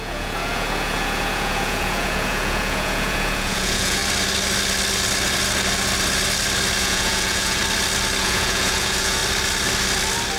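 Farm tractor engine running steadily while powering a tractor-mounted snowblower. About three and a half seconds in, the rushing hiss of thrown snow grows loud as the machine comes close, and it eases off near the end.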